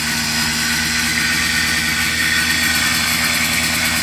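Small engine of a brush cutter running steadily at an even speed.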